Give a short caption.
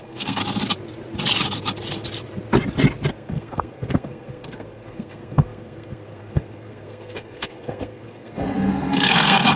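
Wood lathe spinning a pine bowl while a hand-held turning tool cuts and scrapes its outside in stop-and-start passes, over a steady low hum from the lathe.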